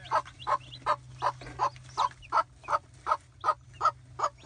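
Broody mother hen clucking in a steady, even rhythm, about three short clucks a second, as she sits on her nest of hatching chicks.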